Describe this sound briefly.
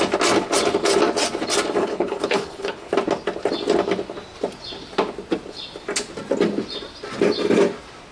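Irregular scraping, squeaking and clicking as a foam insulation piece is worked loose from the inner panel of a car door.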